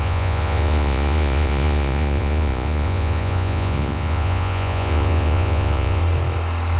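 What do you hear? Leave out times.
Motor of a fishing kayak running at a steady speed, pushing the boat across calm water.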